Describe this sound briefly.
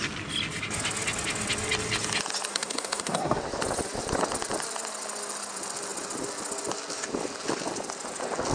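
Nylon fabric of a blue sleeping pad rustling and crinkling as it is handled and spread out in a small tent.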